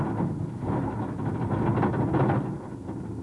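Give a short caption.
World Rally Car engine at high revs with gravel and tyre noise, heard onboard.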